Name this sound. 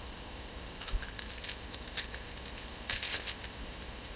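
card pack wrapper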